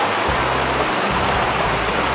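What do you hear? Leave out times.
Shallow, boulder-strewn mountain river rushing over rocks.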